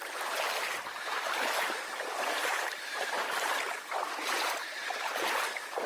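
Footsteps wading through shallow marsh water: a slosh and swish with each stride, about one a second.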